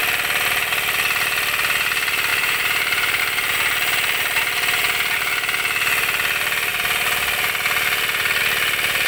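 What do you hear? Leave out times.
Small engine of a walk-behind power tiller running steadily as it cultivates between crop rows.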